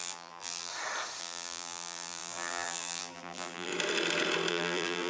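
Aerosol spray-paint can hissing in two spurts. About three seconds in, a drill press starts running and boring through steel strapping.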